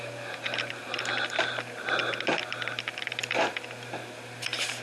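Irregular clicks and rustles of the camcorder being handled and moved, over a steady low hum.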